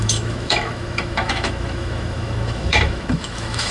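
Light metallic clicks and taps of a replacement chrome muffler being fitted and secured on a motorcycle exhaust by hand, with one sharper click about three seconds in. A faint steady low hum runs underneath and drops away just before that click.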